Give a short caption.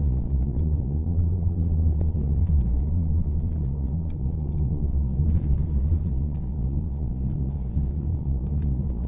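Steady low rumble of a car on the move: engine and road noise, with faint scattered rattles and ticks over it.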